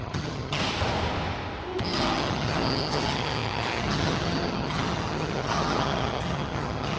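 Volleyball thuds in a large gym hall: the ball bounced and handled, then struck on a serve, with several sharp knocks over a steady background of hall noise.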